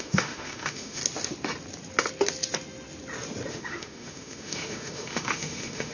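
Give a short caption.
Hands pressing and scraping potting mix with perlite in a plastic tub: scattered gritty rustles and soft clicks.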